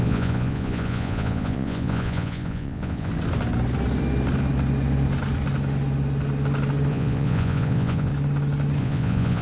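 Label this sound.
bus engine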